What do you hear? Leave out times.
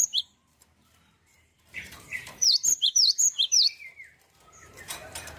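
Cinereous tit (gelatik batu) singing.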